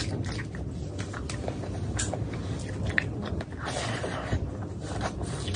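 Close-miked eating by hand: wet chewing and smacking of a mouthful of rice and curry, with many short sharp clicks scattered through it.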